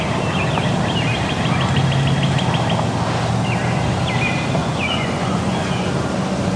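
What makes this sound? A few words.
wild turkey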